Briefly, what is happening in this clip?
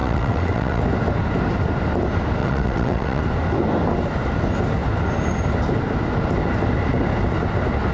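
JR electric train running at speed, heard from inside the front car: a steady rumble of wheels on rail with a faint rhythmic clatter and a steady high whine over it.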